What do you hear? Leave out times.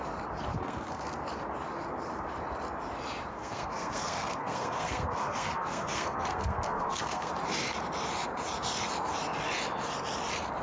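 Small folding knife shaving curls from a wooden stick.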